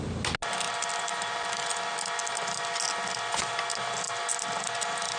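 A pentalobe screwdriver turning out the tiny bottom-case screws of a mid-2014 MacBook Pro: many small irregular clicks and scrapes of the bit in the screw heads and against the aluminium case, over a steady faint high hum.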